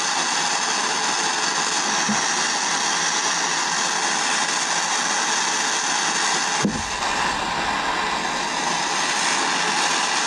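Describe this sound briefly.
Gas soldering torch burning with a steady hiss, heating a buckle to flow 56% silver hard solder under a silver overlay.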